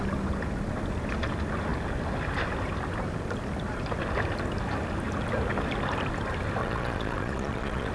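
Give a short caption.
River water flowing and lapping around rocks at the bank, a steady rush full of small gurgles.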